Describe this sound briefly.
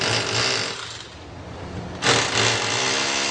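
Corded electric drill boring into a concrete wall. It runs in two goes.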